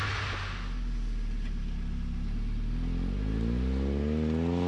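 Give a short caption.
Mazda Miata's four-cylinder engine heard at the tailpipe while driving, first through the stock exhaust.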